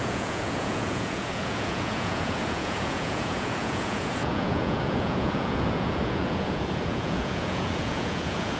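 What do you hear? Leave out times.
River weir in full flood flow: a steady, loud rush of water churning through the weir gates and the white water below.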